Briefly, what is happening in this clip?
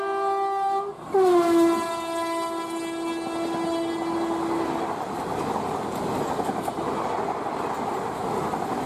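WAP4 electric locomotive's horn sounding two blasts.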